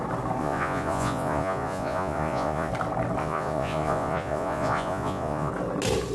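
Pot of African breadfruit (ukwa) seeds bubbling on an electric hob with its lid off, a steady crackle of small bubbles. About five and a half seconds in, the glass pot lid is set back on with a sharp clink, and the bubbling turns quieter under it.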